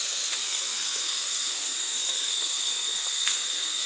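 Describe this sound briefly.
Coal-fired 16 mm scale live steam model locomotive (Edenhouse 'Ralph') letting off steam in a steady, high, even hiss.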